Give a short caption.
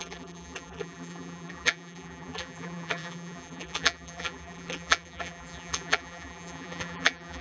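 Ratchet wrench clicking in short, irregular runs as bolts are turned on a truck's rear drum-brake backing plate.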